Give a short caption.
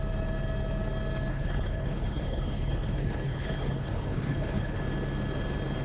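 Cabin noise of an AS350 B3 Écureuil helicopter in cruise flight: a steady rumble of the rotor and Turbomeca Arriel turboshaft engine, with a constant high-pitched turbine whine over it.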